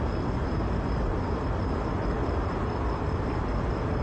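Crickets chirping steadily in a high-pitched, evenly pulsing trill, over a low background rumble.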